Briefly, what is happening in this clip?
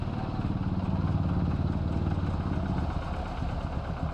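Vehicle engines running close by, a bus moving slowly through floodwater among motorcycles.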